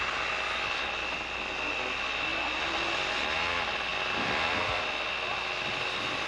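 Three small two-stroke chainsaws running together, a steady buzzing drone. The engine pitch bends up and down around the middle and rises again near the end as the saws are tossed and caught in a juggle.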